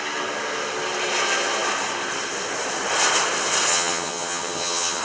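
Boeing 757 jet airliner at takeoff power accelerating down the runway. The engine roar grows louder as it passes, loudest about halfway through, with a steady high whine over it.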